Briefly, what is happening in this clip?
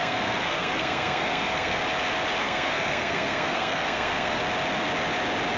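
Small two-stroke engine of a motorized bicycle running under way, buried in heavy wind noise on the microphone.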